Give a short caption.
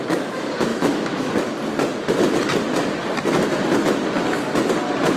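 Ground fountain fireworks hissing, with a dense run of irregular crackles and pops.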